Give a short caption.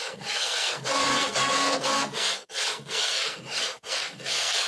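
Stepper-driven axes of a homemade 3D printer under test. First comes a steady motor whine.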